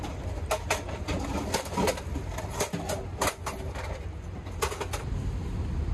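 Metal folding stools clattering as they are unfolded and set down: a run of sharp clacks and knocks over a steady low rumble.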